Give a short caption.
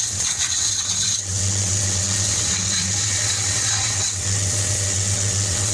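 Motor-driven wood lathe running with a steady hum while a hand-held turning tool cuts a spinning wooden blank, a continuous scraping hiss of shavings coming off, with a few brief breaks as the tool lifts.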